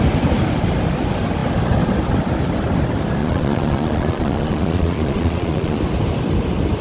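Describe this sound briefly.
Wind buffeting the microphone over the steady rush of a river running through rocky falls and rapids.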